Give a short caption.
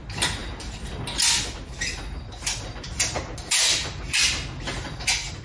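Air-bag conversion unit being wound by hand down the greased thread of a coilover strut held in a vise.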